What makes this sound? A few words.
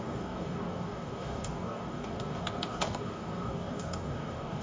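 keyboard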